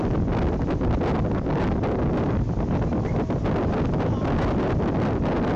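Loud wind buffeting the microphone on the open deck of a boat, a dense, rapidly fluttering noise with no break.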